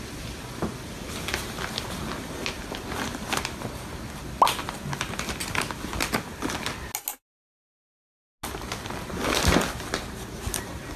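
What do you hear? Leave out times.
Hands handling plastic packaging: scattered clicks, rustles and crinkles.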